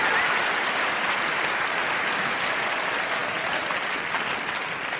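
Large audience applauding, the applause slowly dying down.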